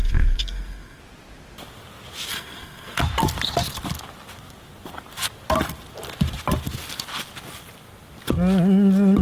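A load of logs tumbling off a wooden A-frame back-carrier onto the ground with a heavy thud. Then an axe splitting firewood, about six sharp chops with split pieces knocking together. Near the end a sustained, wavering pitched tone comes in.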